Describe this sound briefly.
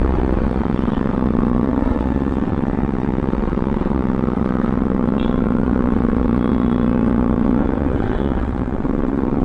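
Bajaj Pulsar NS200's single-cylinder engine running steadily at low speed in city traffic, its note dropping briefly a few times, with wind rumble on the microphone.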